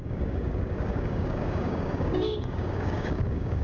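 Motorcycle engine running at low speed in slow city traffic, a steady low rumble, with a short car horn toot a little past halfway.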